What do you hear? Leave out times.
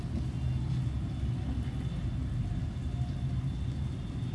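Onion, tomato and green chilli frying in a small steel pan on a gas stove, with faint scattered crackles over a steady low rumble.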